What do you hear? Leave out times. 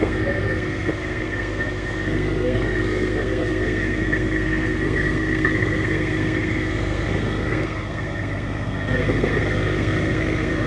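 Crane truck's engine running steadily to power the boom while a concrete septic tank is lowered into the hole, its level stepping up and down several times as the load changes.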